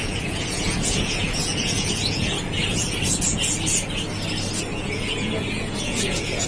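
Dense, continuous high-pitched chatter of many caged small birds, budgerigars among them, chirping all at once.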